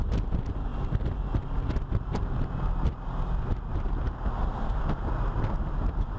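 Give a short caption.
Porsche 997 911 Carrera S's 3.8-litre flat-six engine pulling at speed, heard from inside the cabin over steady road and wind noise, its note rising and dropping back several times.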